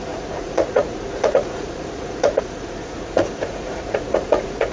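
Buttons on the grinder motor's inverter (variable-frequency drive) keypad being pressed one after another while a parameter is set: about a dozen short clicks at uneven spacing, several in quick pairs.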